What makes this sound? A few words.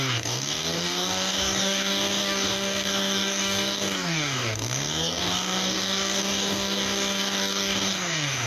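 brush cutter engine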